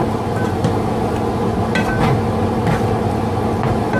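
Steady humming drone of a loud kitchen fan, with a utensil clinking twice against the skillet, about two seconds in and near the end.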